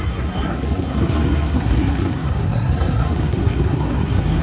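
Steady low rumble of motor traffic.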